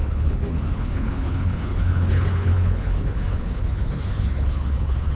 忠孝公園, Hsinchu City - in the park
Several kinds of birds sounded, in the park, Birds call, Healthy gymnastics, Binaural recordings, Sony PCM D100+ Soundman OKM II
21 September 2017, 06:07